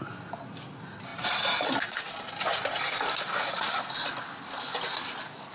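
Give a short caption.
Metal clinking and scraping of tools and parts being handled.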